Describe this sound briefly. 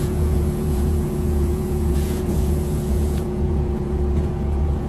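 Gas-engine pressure washer running, with the loud hiss of its high-pressure spray hitting wet concrete.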